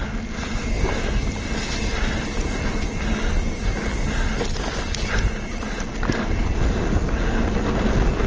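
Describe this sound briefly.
Mountain bike ridden fast over forest singletrack, heard from a camera mounted on the bike: tyres on dirt and leaves with the bike rattling and clicking over bumps.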